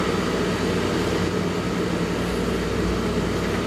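Steady low hum with a light hiss, like a small motor such as a fan running in a room.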